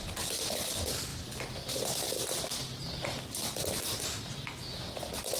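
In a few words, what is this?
rustling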